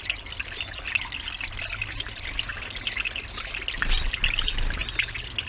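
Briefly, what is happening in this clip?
Steady trickle of water running from a small stone fountain into a pool, with a few soft knocks.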